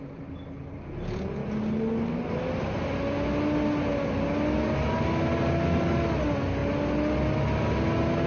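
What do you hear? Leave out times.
Volvo B7TL double-decker bus's six-cylinder diesel engine heard inside the passenger saloon.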